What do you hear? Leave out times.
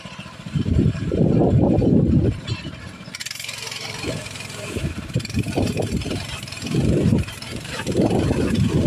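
Homemade trike's single-cylinder walk-behind-tractor engine revving in repeated surges and dropping back between them.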